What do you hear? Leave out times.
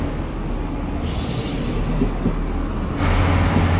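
DART electric commuter train at the platform.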